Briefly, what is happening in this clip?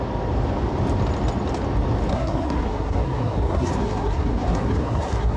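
Steady engine and road noise of a semi-truck heard from inside the cab while driving.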